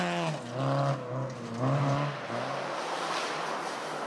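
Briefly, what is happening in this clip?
Renault Clio RS rally car's four-cylinder engine revving hard on a stage, with the pitch climbing and dropping repeatedly as it shifts through the gears over several passes.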